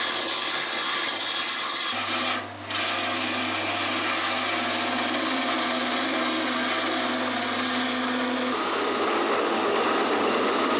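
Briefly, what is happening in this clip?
Lathe motor running with a steady hum while a turning tool cuts and scrapes the spinning wooden dolçaina body.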